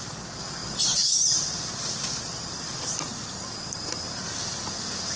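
A brief high-pitched chirp about a second in, then three sharp clicks, over a faint steady high hum.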